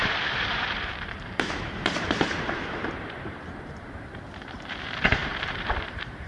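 Fireworks display: dense crackling from bursting shells that fades over the first few seconds, with a few sharp bangs about two seconds in and a louder pair of bangs a little after five seconds.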